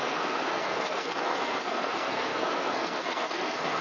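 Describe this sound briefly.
Automatic silk reeling machine running with a steady mechanical din and a faint constant whine, against indistinct background voices.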